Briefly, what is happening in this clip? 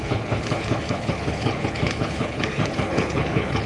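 Burning dry bushes crackling and popping in dense, irregular clicks.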